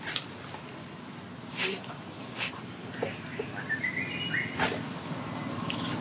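Long-tailed macaques making about five short, breathy huffs spread over several seconds, the last one just as a young macaque's mouth gapes open.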